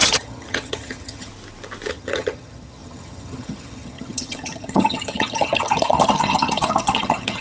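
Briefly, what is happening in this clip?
Breakfast being put together by hand: a spoon scooping yogurt from a plastic tub into a glass bowl, a snack bag crinkling, and granola and nuts pouring into the bowl. It comes in several bursts of rustling and clinking.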